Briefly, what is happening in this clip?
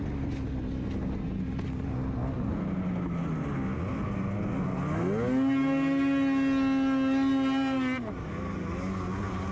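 Polaris Switchback Assault 850 snowmobile's two-stroke twin engine under throttle on the move.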